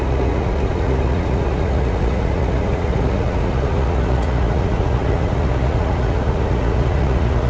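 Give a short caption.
Engine of a 1981 GDR-built motor passenger ferry running steadily, heard from inside the cabin as a steady low hum.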